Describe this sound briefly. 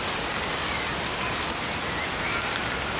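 Woodland ambience at dusk.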